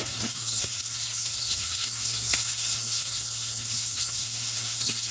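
Chopped onion sizzling in hot oil in a small stainless steel saucepan, an even hiss that runs steadily, with a steady low hum underneath and a light click or two about a second in.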